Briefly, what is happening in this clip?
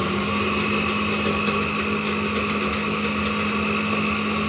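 Small electric kitchen blender motor running steadily with a high whine.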